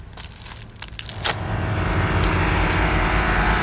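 A few faint clicks, then a low, steady humming drone that swells in about a second in and holds.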